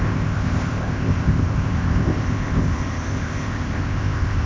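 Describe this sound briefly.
Longtail boat's engine running steadily while the boat is underway, a loud, even low drone.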